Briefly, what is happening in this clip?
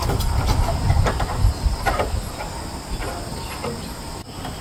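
Wooden boards and beams knock and clatter as they are handled and fitted, over a steady high insect trill.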